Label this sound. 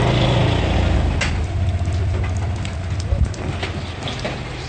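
vehicle engine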